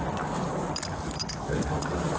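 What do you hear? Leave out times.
Metal keys jingling in an irregular rhythm with the footsteps of a walking police officer, picked up close on a body-worn camera.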